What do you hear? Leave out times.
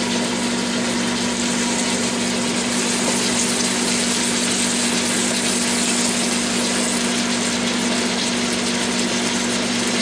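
Grouse breasts frying in butter in frying pans on a gas stove, a steady sizzle, over a steady low hum.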